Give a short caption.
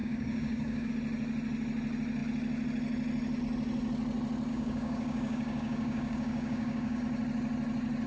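City transit bus engine running close by with a steady loud drone while the bus stands at the stop.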